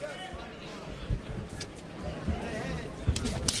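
Arena crowd and cageside voices shouting in the background, with a few dull thumps as the two fighters close in on each other on the cage canvas.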